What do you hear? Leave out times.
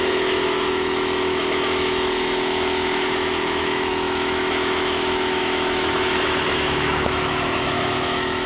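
Air compressor running steadily under the hiss of a gravity-feed paint spray gun spraying.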